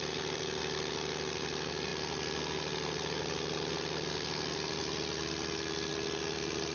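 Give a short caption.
Diesel engine of a used 180 kVA John Deere generator set running steadily at an even speed, a loud constant drone with no change in pace.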